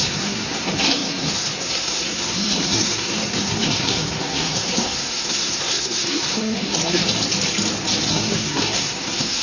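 Kitchen tap running in a steady stream into the sink as button mushrooms are rinsed by hand under it.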